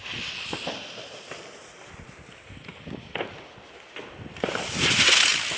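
Xplode Super Bee spinning flying firework ('Sonnenvogel') lit and taking off: a hissing whirr as it spins up into the air, then about four and a half seconds in a loud crackling, fizzing burst as its end effect goes off.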